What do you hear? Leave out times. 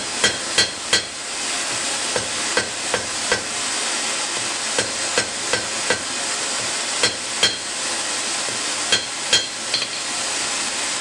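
Hand hammer striking red-hot steel on an anvil while forging a drill bit: short runs of quick, ringing blows.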